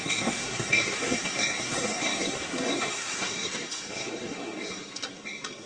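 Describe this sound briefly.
Metra Highliner electric bilevel train rolling past.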